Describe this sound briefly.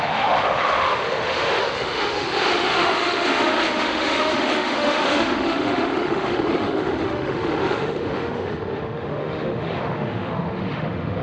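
A USAF Thunderbirds F-16 Fighting Falcon's jet engine roaring loud as the fighter passes and pulls up into a climb.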